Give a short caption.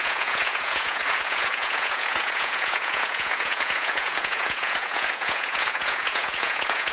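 Studio audience applauding steadily: many people clapping at once.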